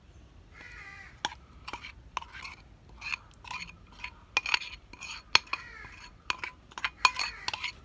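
A spoon scraping and clinking against a ceramic bowl as thick cake batter is scraped out into a steel tin: a quick run of scrapes and taps that grows busier and louder in the second half. A crow caws once in the background about a second in.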